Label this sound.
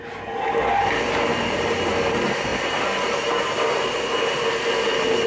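lathe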